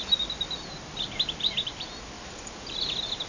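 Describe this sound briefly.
European robin singing.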